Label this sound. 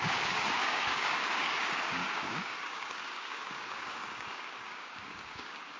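audience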